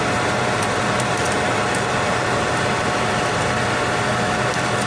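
Steady machine-like hum in a kitchen, with one faint constant tone running through it and a few light ticks.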